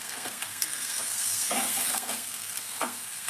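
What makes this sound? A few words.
frying food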